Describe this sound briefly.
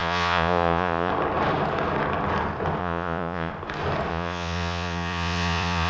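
Building demolition on a film soundtrack played over a hall's speakers: continuous loud noise of collapsing masonry with a low rumble, and a few sharper crashes.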